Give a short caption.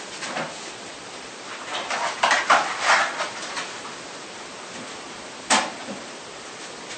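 Scattered light handling noises: the door of a front-loading clothes dryer being opened with a click, rustling and small knocks as a box is handled.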